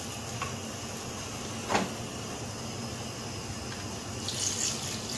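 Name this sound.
pouring milk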